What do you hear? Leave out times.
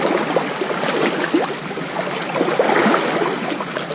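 Sea water washing and trickling among shoreline rocks, swelling and easing in level.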